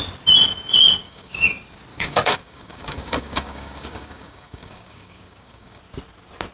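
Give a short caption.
Small side cutters snipping blue vinyl insulating sleeves of crimp terminal clips.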